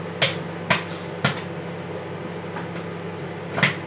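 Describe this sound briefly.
Microwave popcorn kernels popping inside a running Sanyo microwave oven: about six sharp, irregular pops over the oven's steady hum.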